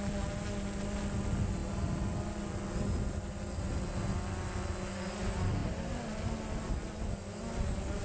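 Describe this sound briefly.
DJI Phantom quadcopter's propellers and motors buzzing in flight: a steady drone with a thin high whine above it.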